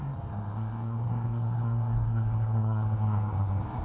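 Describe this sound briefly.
Fire engine's diesel engine running steadily as the truck pulls out.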